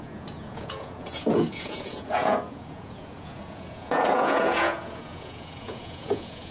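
Small metal pan clinking and knocking as it is handled, a quick run of light clinks over a couple of seconds, then one louder rattling clatter about four seconds in.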